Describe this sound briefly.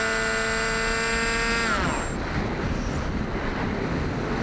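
Motor and propeller of a radio-controlled FPV model aircraft, heard through its onboard camera.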